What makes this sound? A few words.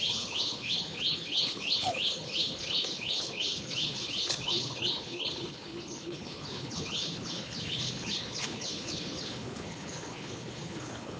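chirping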